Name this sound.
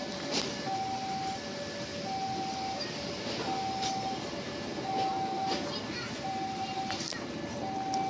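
level crossing alarm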